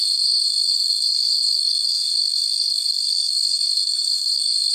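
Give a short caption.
Insect chorus: a steady high-pitched trill that holds throughout.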